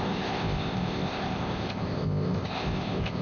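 Self-serve soda fountain dispensing carbonated soda into a large foam cup over ice: a steady rush of pouring, fizzing liquid, with a couple of light clicks.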